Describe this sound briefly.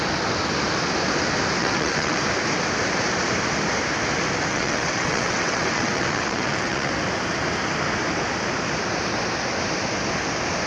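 Water pouring over a long concrete canal weir and churning white in the channel below: a steady, unbroken rushing.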